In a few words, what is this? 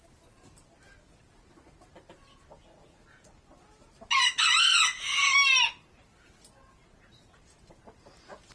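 rooster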